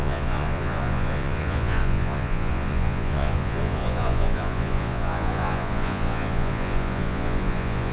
Nanjing W. Rd., Taipei - walking on the Road
walking on the Road, Traffic Sound, Through a variety of different shops, Binaural recordings, Zoom H4n+ Soundman OKM II
Taipei City, Taiwan, 6 February 2014, ~14:00